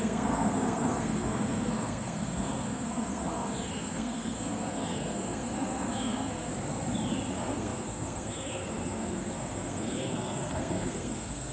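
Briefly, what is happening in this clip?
Shallow river water running over rocks, with insects chirping.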